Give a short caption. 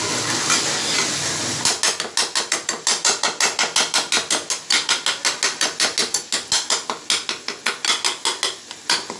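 Minced meat sizzling in a pan.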